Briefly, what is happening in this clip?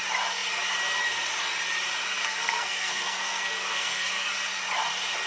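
Small electric motor of a Haynes build-your-own internal combustion engine model whirring steadily as it turns the clear plastic crankshaft, pistons and valve gear.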